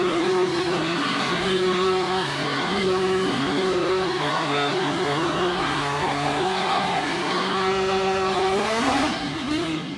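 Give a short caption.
Supercharged Holden HJ ute's engine held at steady high revs through its newly fitted full exhaust during a tyre-smoking burnout.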